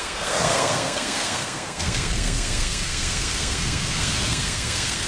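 Open-sea ambience: an even rushing of waves and wind that swells just after the start and deepens with a heavy low rumble about two seconds in. Just before the end a low held tone comes in.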